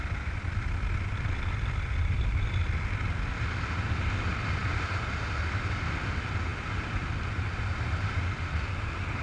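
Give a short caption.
Wind rushing over the microphone during a tandem paraglider flight.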